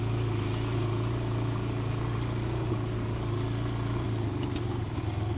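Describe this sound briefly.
Dirt bike engine running at low, fairly even revs while it rides a trail, with no big revving or stops.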